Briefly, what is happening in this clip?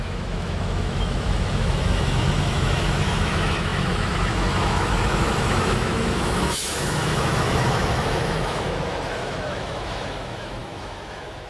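CSX F40PH diesel locomotive running close by with a deep engine rumble.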